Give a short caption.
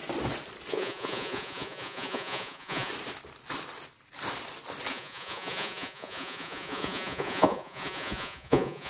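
Clear plastic packaging bag crinkling and rustling as a new blender wrapped in it is handled and lifted out of its cardboard box.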